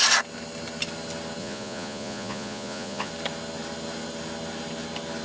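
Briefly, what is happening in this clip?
Compressed air hissing from a tool on an air hose, played over steel wheels.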